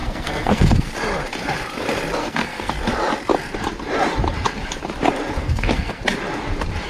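Mountain bike rattling and clattering over rough trail during a marathon race: a run of irregular clicks and knocks, the loudest about half a second in.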